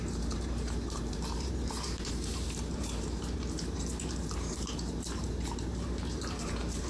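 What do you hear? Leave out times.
Husky puppy chewing a frozen raw chicken neck: irregular crunches and clicks of teeth on bone and meat.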